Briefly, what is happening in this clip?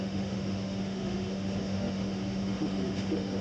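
A steady mechanical hum fills the room without change.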